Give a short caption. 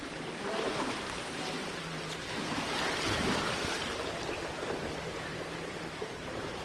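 Pool water splashing from a swimmer doing the breaststroke-to-freestyle turn. A few separate splashes of breaststroke strokes come first.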